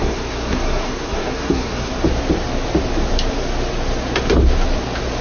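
Scattered light metallic clicks and taps as a spring is worked into place with a tool inside a Marconi record player's mechanism, the loudest cluster about four and a half seconds in, over a steady faint hiss.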